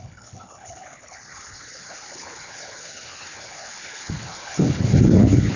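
Surf washing steadily on the shore. About three and a half seconds in, a gust of breeze buffets the microphone with a loud, irregular low rumble lasting about two seconds.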